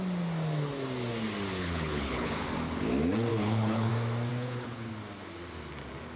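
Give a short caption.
Several modified cars accelerating hard away one after another, their engines revving up and dropping back with each gear change.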